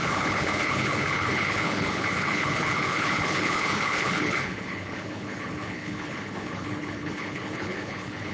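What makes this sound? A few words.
machine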